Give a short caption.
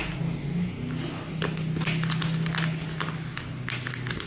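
Plastic sachet of sweetened condensed milk crinkling as it is squeezed and wrung out by hand, in scattered sharp crackles.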